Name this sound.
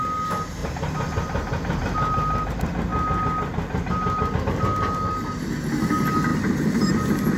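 backup alarm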